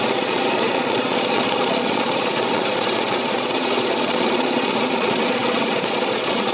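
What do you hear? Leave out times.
Old, secondhand Covington wet belt sander switched on and running at a steady, even level, a noisy machine.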